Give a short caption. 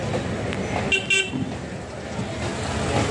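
Knife chopping and cutting through a black trevally on a wooden chopping block.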